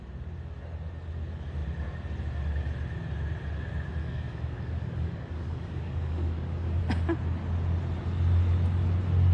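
Low rumble of road traffic, growing louder toward the end, with one sharp click about six and a half seconds in.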